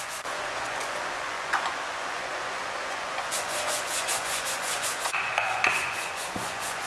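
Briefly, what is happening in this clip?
A hand chisel scraping and paring Indian rosewood (sheesham) as a ladle is carved.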